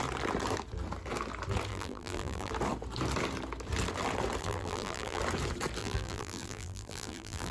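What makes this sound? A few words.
plastic wrappers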